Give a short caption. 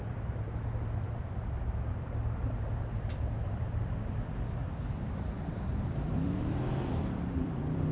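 Tow vehicle's engine running as it pulls an empty boat trailer up a launch ramp.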